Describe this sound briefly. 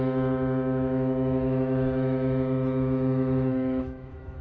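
Ship's horn of the cruise ship AIDAprima sounding a greeting.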